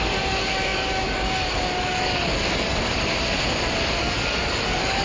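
Small remote-controlled aircraft heard from its own onboard camera: the whine of its motor over rushing air noise. The whine dips in pitch about two seconds in and climbs again near the end as the throttle changes.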